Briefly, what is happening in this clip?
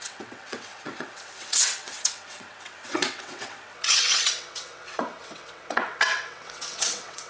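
Irregular knocks, taps and clatter of wooden furniture parts being handled and fitted together. A steel pipe clamp clanks as it is set across the top.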